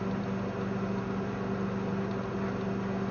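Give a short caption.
Toaster oven heating at its full 1100-watt draw under PID control, giving off a steady low electrical buzz.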